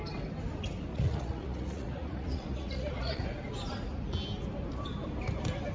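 Dodgeballs thudding as they are thrown and hit the court or players, one loud thud about half a second in and several lighter ones later, over players' voices calling out.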